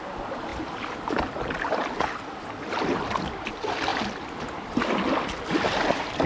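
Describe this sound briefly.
Kayak paddling: a double-bladed paddle dipping and splashing with irregular strokes, over rushing creek water, with some wind on the microphone.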